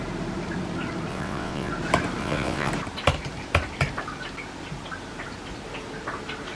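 Sharp clicks and clinks of a ceramic bowl and a metal spoon and fork being set down on a table, two louder knocks among them, over a low steady hum that fades out about three seconds in. Lighter scattered taps follow, like fingers on a tablet keyboard.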